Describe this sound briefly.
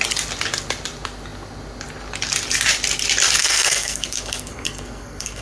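Food packaging crinkling as it is handled: faint scattered crackles.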